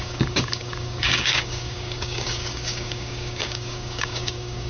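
Light handling noises from paper and lace on a craft table: a couple of soft clicks, a brief papery rustle about one and a half seconds in, then a few single ticks, over a steady low hum.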